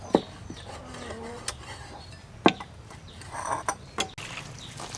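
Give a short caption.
Chickens clucking and chirping faintly.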